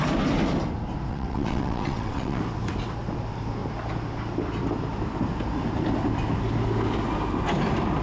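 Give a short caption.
Farm machinery running with a steady low engine hum and rattling, clanking noise.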